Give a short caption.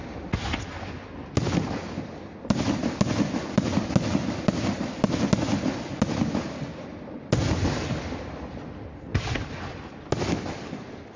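Aerial firework shells bursting in rapid, overlapping succession: a dense, continuous barrage of bangs.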